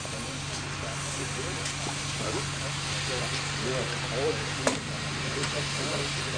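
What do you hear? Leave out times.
A steady low machine hum under quiet, indistinct talking.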